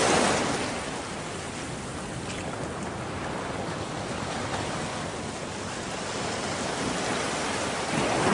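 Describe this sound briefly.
Sea waves breaking on a beach: about five swells of surf rise and fall over the stretch, with a steady wash between them.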